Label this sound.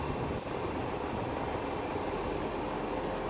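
truck engine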